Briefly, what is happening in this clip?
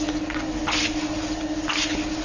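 A deck of tarot cards being shuffled by hand.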